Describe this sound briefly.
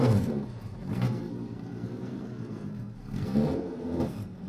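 Volkswagen 3.6-litre VR6 in a Mk1 Citi Golf idling steadily, with a series of throttle blips that rev it up and let it fall back.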